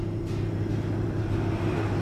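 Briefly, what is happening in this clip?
Lifting machinery running with a steady low hum while timber packs are loaded into a shipping container, with sharp metal knocks and clanks now and then; workers' voices come and go.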